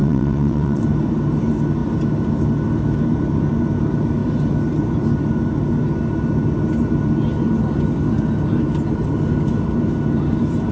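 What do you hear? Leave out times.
Steady cabin drone inside a Boeing 737-900ER on the ground: a low hum with a few steady whining tones over it, unchanging throughout.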